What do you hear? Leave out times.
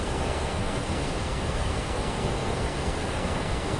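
Steady flight-deck noise of an Airbus A320 in flight: an even rush of airflow and ventilation with the engines' drone underneath, heaviest in the low end, with a faint high steady tone.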